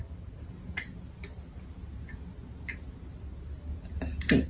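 A few faint, sharp clicks as a small fragrance-oil bottle and an Aroma360 Mini scent diffuser's body are handled and fitted together, with a slightly louder handling knock near the end.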